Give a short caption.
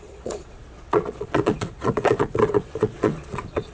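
Cat paws knocking and scratching on a cardboard box, in bursts of quick taps and scrabbling with short pauses between.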